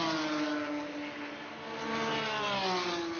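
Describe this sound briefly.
GP3 single-seater race cars passing one after another at speed, about eight or nine drive-bys, each engine note swelling and dropping in pitch as the car goes by.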